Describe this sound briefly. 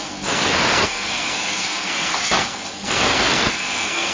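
Fiber laser cutting machine cutting sheet steel: a steady hiss of gas from the cutting head.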